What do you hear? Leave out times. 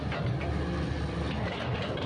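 Hitachi hydraulic excavator's diesel engine running steadily under load as the bucket digs into hard, stony ground, with occasional short knocks and scrapes from the bucket in the soil.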